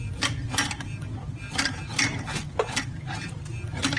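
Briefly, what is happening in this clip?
Parrots' beaks biting and working at sweet potato: about eight sharp, irregularly spaced clicks and taps.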